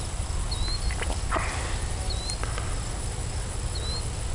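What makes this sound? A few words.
bird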